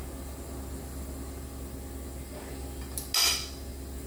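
A single short clink of a kitchen utensil against a plate about three seconds in, over a steady low hum.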